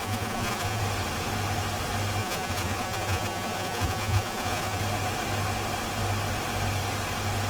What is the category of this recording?
Sound effects > Objects / House appliances